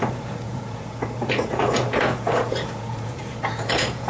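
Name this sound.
clicks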